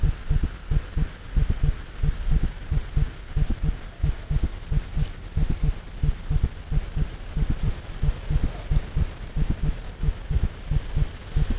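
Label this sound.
microphone noise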